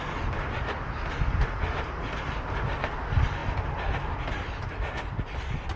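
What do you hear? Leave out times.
Steady wind rumble on the microphone of a camera carried by a runner, with the runner's footfalls and road traffic faintly mixed in.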